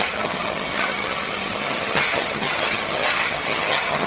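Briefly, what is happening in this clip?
Train running, heard from a carriage window.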